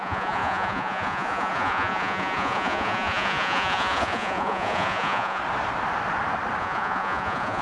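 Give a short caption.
Steady motorway traffic noise: tyre roar and engine noise from trucks and cars passing along the carriageway, an even rushing sound without breaks.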